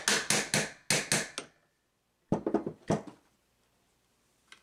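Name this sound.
hammer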